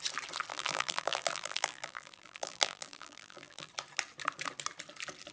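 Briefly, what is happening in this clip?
Silicone-coated whisk beating egg, yolk and grated cheese in a glass bowl.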